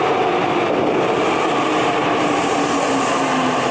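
Tokyu Ikegami Line electric train running in on the opposite track, with loud running and wheel noise. Its motor tone falls slowly in pitch from about two seconds in as it slows for the station.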